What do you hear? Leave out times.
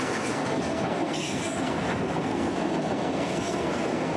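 Freight train of autorack cars rolling past at close range: a steady, loud rumble of steel wheels on the rails, with faint high wheel squeals coming and going.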